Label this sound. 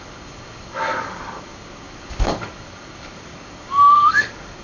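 whistling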